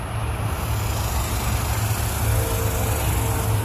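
Steady low hum of an idling engine, with a faint higher tone joining about halfway through.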